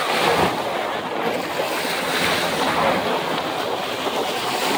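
Steady wash of shallow surf around people wading in the sea, mixed with wind buffeting the microphone.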